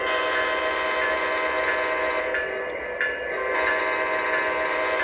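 Sound-equipped Atlas O-scale Amtrak P42 Genesis model locomotive sounding its diesel horn through its onboard speaker: a steady several-note chord held in two long blasts with a short break between them.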